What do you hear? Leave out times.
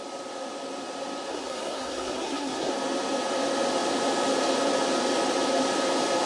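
DIY fluid bed coffee roaster's blower running steadily, forcing hot air through the churning beans, with a thin steady whine over the rushing air.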